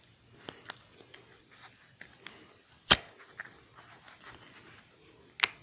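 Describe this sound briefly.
Plastic Lego bricks being handled and pressed together: scattered light clicks.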